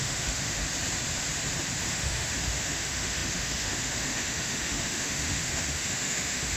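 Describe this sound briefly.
Waterfall pouring down a rock face and splashing into a pool: a steady, unbroken rush of falling water.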